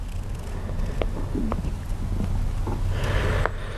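A marker scratching as it traces around a paper template held on a wood block, with a longer stroke near the end, a few light taps, and a steady low hum underneath.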